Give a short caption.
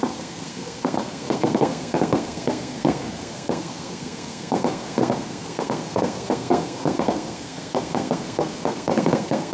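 Aerial fireworks bursting in a dense barrage.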